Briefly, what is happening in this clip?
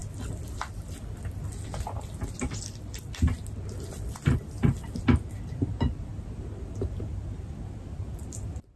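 Close-up eating sounds.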